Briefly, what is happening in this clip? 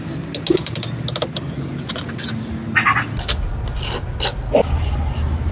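Steel masonry trowel tapping and scraping on bricks and wet mortar, in bursts of short clicks.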